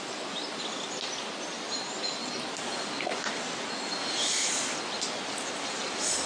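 Footsteps on a dirt floor strewn with debris, over faint outdoor ambience: a few sharp snaps and ticks, then two soft gritty scuffs in the second half.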